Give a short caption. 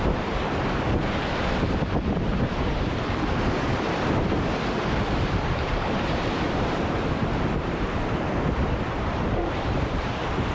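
Class III whitewater rapid rushing loudly and steadily around a small inflatable raft, with waves splashing against and over the boat. Wind buffets the microphone.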